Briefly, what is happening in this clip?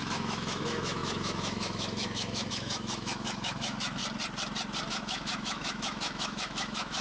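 Engine-driven flywheel chaff cutter (toka) chopping fresh green fodder into fine pieces.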